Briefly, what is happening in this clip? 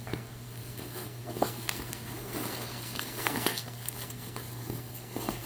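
A min pin and papillon mix puppy scuffling with a plush puppet on a fabric couch: soft rustles and scuffs of paws, fabric and stuffed toy.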